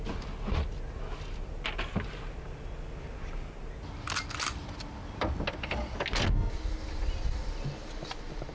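Metallic clicks and clacks of a pump-action shotgun being handled, with a sharp double clack about four and a half seconds in as the action is worked. A heavy thump follows about two seconds later, the loudest sound here.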